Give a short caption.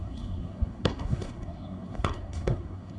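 Red rubber playground ball smacking on a concrete driveway and being slapped back by hand during a four-square rally.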